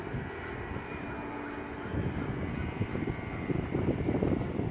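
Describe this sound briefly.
A steady drone made of several held tones, like a distant engine.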